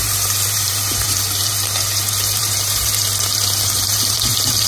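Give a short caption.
Flour-dredged pork chops frying in hot lard in a stainless steel pot, a steady sizzle.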